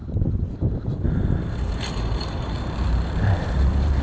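Wind buffeting the microphone outdoors, an uneven low rumble, with a steadier hiss joining it about a second in.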